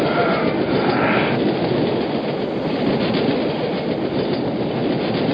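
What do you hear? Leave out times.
A train passing close by, its steel wheels making a steady, loud rumble on the rails.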